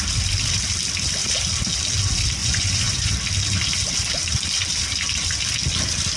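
Water from a garden hose running over a gas grill, splashing and dripping steadily off the grill onto concrete.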